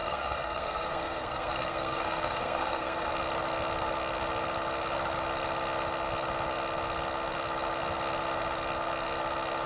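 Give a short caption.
Small motorized-bicycle engine running steadily under way, holding one even pitch with no change in speed.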